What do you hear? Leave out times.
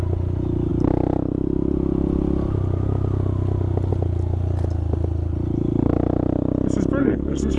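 Honda Grom (MSX125) 125 cc single-cylinder four-stroke engine running under way, its note shifting up and down several times as the throttle and gears change. Occasional knocks and rattles come from the bike riding over a rutted dirt track, heard through a helmet microphone.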